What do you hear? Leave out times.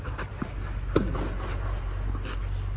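Tennis balls struck by rackets in a rally.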